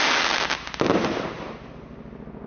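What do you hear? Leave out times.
Evolution Fireworks 'The Branco' consumer fireworks cake firing.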